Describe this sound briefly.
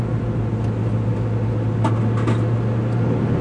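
A car's engine and road noise heard from inside the cabin as it drives.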